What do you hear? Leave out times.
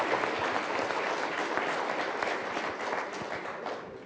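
Audience applauding.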